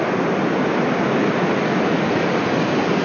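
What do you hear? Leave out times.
Ocean surf washing steadily onto the beach: an even, unbroken rush of noise.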